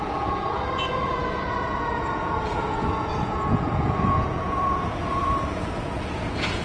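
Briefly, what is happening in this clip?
Fire engine's mechanical siren winding down.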